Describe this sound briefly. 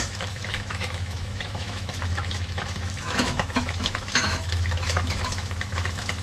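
Small whole fish sizzling and crackling as they fry in hot oil in a pan, over a steady low hum.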